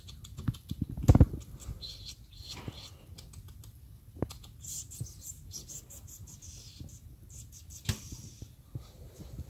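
Scattered soft clicks, crackles and rustles close to the microphone, with a louder thump about a second in.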